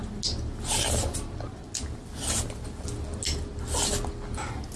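Close-miked eating sounds of a person chewing a handful of rice and mashed vegetables eaten by hand: short smacking bursts every half second to a second, with two sharp clicks.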